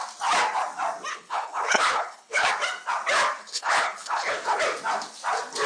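A dog barking rapidly and repeatedly, about three barks a second, at a small remote-control toy helicopter.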